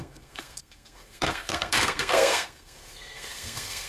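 Plastic being handled: a few light clicks, then about a second of loud rustling around the middle.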